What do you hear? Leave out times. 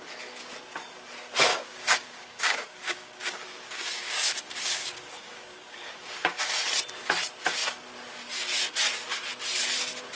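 Hand-tool work on cast-iron engine parts during disassembly: irregular metal scraping and rubbing, with scattered sharp clicks and knocks.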